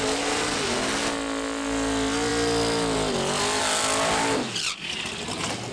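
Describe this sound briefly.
Drag race car engines revving and running hard, their pitch rising and falling several times.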